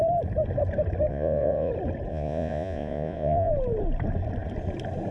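Muffled underwater rumble and gurgling picked up by a diving camera, with a few short tones that slide downward, the longest about two thirds of the way through.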